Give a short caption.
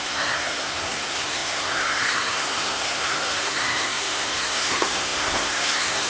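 Onion pakoras deep-frying in hot oil.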